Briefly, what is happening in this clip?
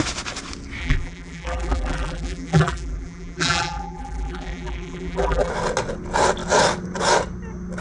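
Hands rubbing dry seasoning into raw soft-shell blue crabs on a plastic cutting tray, making a long run of scraping and rubbing with small clicks.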